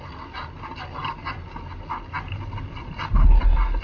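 A cyclist panting in quick, short breaths while pedalling up a hill. Near the end a loud low rumble of wind buffets the microphone.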